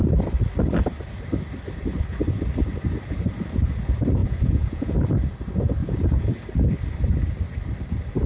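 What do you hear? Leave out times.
Wind buffeting the microphone in irregular low gusts while riding along a road.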